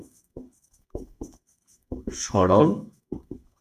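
Marker pen writing on a whiteboard: a run of short separate strokes as letters are written, with a man's spoken word partway through.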